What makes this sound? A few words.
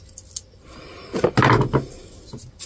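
tweezers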